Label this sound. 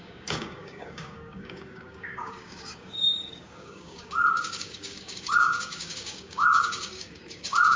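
bird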